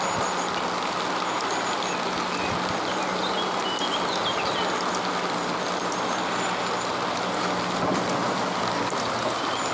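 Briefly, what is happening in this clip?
Steady rain falling on a grassy meadow: an even hiss with scattered faint drop ticks, over a faint steady low hum.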